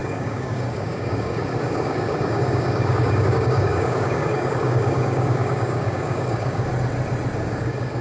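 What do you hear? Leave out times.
Sharp top-loading washing machine running on spin, its motor and gearbox making a steady low hum as the tub turns; with the gearbox replaced, the tub now spins freely instead of only the pulsator turning.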